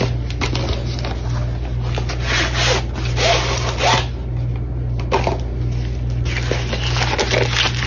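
Rustling and sliding of paper and plastic packaging in short, irregular bursts as a rolled diamond-painting canvas is handled and unrolled.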